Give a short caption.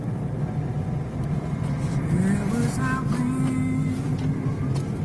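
Steady low engine and tyre hum of a car driving on a packed-snow road, heard inside the cabin, growing slightly louder.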